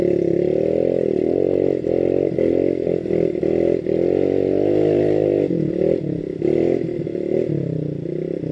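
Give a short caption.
Motorcycle engine running on an off-road climb, rising and falling with the throttle.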